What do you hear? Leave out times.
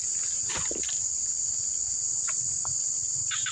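Steady high-pitched chorus of insects, unbroken throughout.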